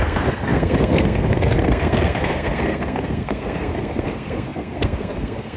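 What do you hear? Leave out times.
Bombardier Dash 8 Q300 turboprop passing.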